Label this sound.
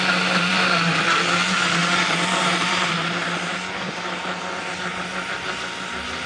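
blender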